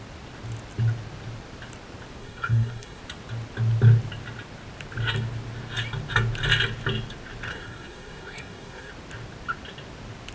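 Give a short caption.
Crimson rosellas feeding at a seed dish: irregular clicks and crackles of beaks husking seed and tapping the bowl, in scattered clusters, with soft low thumps.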